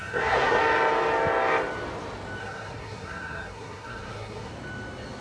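Train horn sounding one long blast of about a second and a half, a chord of several tones, from a train not yet at the platform.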